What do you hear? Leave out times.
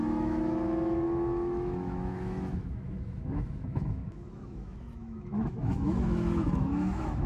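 Supercharged, straight-piped BMW M3 E90 V8 heard from inside the cabin, accelerating hard: the engine note climbs and drops back at each gear change.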